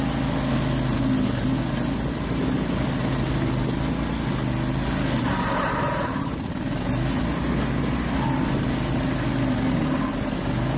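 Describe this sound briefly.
Tracked stump grinder's gasoline engine running steadily while its cutter wheel grinds through roots and soil.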